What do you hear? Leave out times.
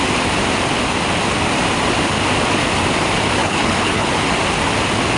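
Steady rush of airflow buffeting the microphone of a wing-mounted camera on a flex-wing microlight trike in cruise, with the trike's engine and propeller running at a constant pitch underneath.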